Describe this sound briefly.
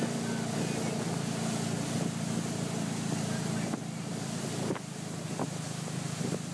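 Motorboat engine running steadily at speed while towing, with wind buffeting the microphone and the rush of the boat's wake.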